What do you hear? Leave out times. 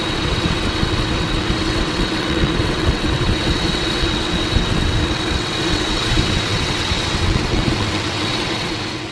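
Jet engines of a Boeing VC-25A (747) taxiing close by.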